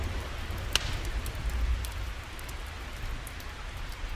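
Thunderstorm ambience: rain falling steadily over a low rumble of thunder, with scattered fine drop ticks and one sharper tick about a second in.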